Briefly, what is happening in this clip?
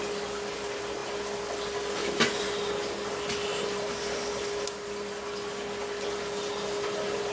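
A steady machine hum at one constant pitch, over a hiss.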